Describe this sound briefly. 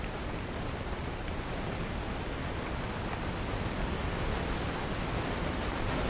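Steady, loud rushing noise, even from low to high pitch.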